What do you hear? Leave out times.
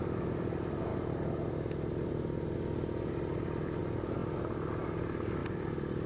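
Sheriff's rescue helicopter flying by, its rotor and turbine engines running steadily.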